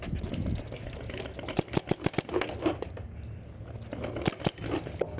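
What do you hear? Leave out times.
Paintball markers firing: rapid strings of sharp pops, coming in several bursts, over the rustle of a player moving.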